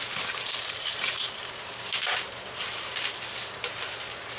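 Plastic packing-strap strips rustling and clicking against each other as they are handled and lined up, with one sharper scrape about two seconds in.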